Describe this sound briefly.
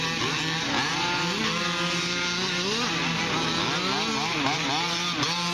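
Several 1/5-scale gas RC cars' small two-stroke engines racing, their pitches rising and falling over one another as the drivers work the throttles.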